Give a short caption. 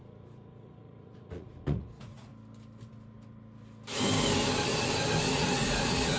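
A couple of light knocks.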